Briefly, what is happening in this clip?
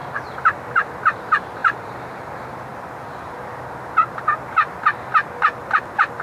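Wild turkey yelping.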